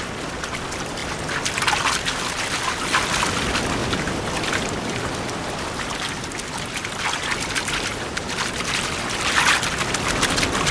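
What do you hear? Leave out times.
Many small splashes as a mass of Gulf grunion flap and wriggle in shallow surf.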